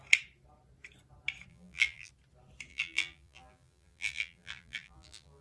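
Light, irregular clicks and taps of a cardboard cutout and a plastic ruler being handled and set in place, about a dozen sharp ticks.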